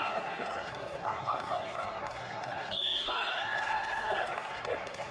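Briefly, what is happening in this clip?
Overlapping shouting and chatter from many voices in a large gym.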